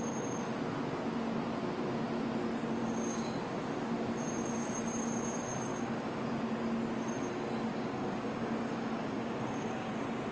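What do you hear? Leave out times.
Kyushu Shinkansen 800 series train pulling in along the platform: a loud, steady rush of wheels and running gear over a low hum.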